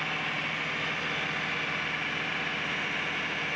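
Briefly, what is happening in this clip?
1966 Farmall 1206's six-cylinder turbo diesel running at a steady idle with a steady high whine alongside.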